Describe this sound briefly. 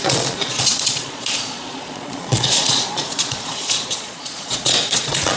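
Origami paper being folded and creased by hand: irregular crisp rustles and crinkles.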